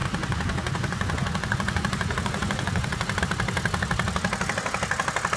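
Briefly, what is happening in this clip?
Small walk-behind garden tractor's engine running steadily under load as it pulls a plough through the soil, a rapid, even chugging of firing pulses.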